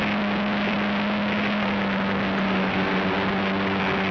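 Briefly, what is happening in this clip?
Electric motor and propeller of a foam RC biplane, heard through a camera mounted on the plane: a steady low hum mixed with airflow noise, its pitch stepping slightly a few times.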